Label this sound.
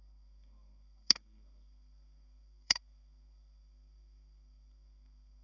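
computer mouse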